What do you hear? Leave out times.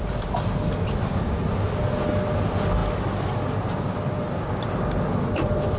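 Steady low rumble inside the upper-deck passenger saloon of an Alstom TGV Duplex carriage, with a faint steady hum and a few light clicks.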